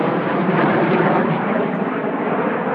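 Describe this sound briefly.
Formation of five military fast jets flying past overhead.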